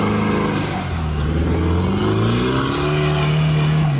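Older Mahindra Thar's engine revving under load as it climbs a steep dirt trail; the pitch dips in the first second, then climbs and holds high near the end.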